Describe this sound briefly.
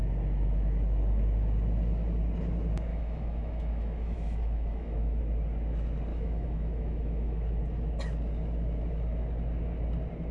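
Inside the cab of a Scania P280 truck with a biogas engine, under way.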